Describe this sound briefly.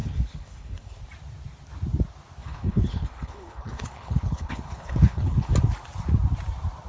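Wind buffeting a phone's microphone in uneven gusts, heard as irregular low rumbling thumps that come and go.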